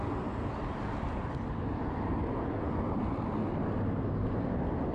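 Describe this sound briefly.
Steady wind and road noise from riding a road bike along a road with traffic.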